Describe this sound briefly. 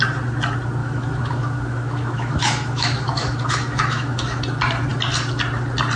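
Pet pig chewing a piece of crunchy food with many short, irregular crunching and smacking clicks, over a steady low hum.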